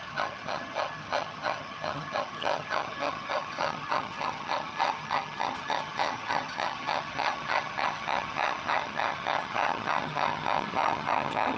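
HO scale model steam locomotive's onboard sound playing steady, rhythmic steam chuffing as it runs, the hissing exhaust beats coming a few per second. The chuffing grows steadily louder as the locomotive approaches and passes close by.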